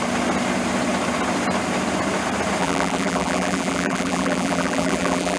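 Engine of harvesting machinery running steadily at full work under load, a continuous machine drone with a steady low hum that fades out about five and a half seconds in.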